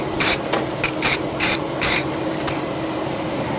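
Rhythmic scrubbing strokes on a steel horseshoe, about three a second, stopping a little over one and a half seconds in: a hand tool scraping scale from the shoe between forging heats.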